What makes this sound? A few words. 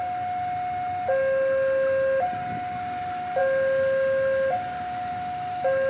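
level crossing alarm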